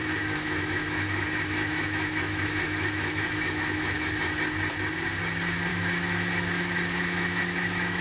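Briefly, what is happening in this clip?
Countertop blender motor running steadily as it blends a jug of white liquid.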